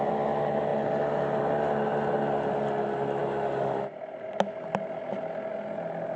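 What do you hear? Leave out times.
Small outboard motor on a dinghy running steadily at cruising speed over choppy water.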